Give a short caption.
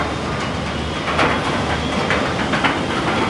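City road traffic on wet asphalt.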